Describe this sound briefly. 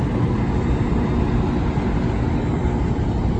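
Steady low rumble with a faint, even hum running underneath; no distinct events stand out.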